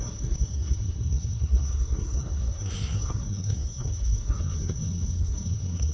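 Insects trilling steadily at one high, even pitch, over a low rumble, with a short hiss about two and a half seconds in.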